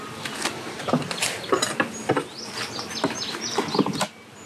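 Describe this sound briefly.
Honeybees buzzing around an open hive.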